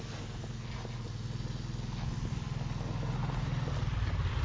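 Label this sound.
utility vehicle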